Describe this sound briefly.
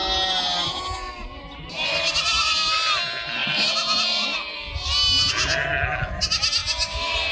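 A mixed flock of goats, kids, sheep and lambs bleating, many calls overlapping continuously.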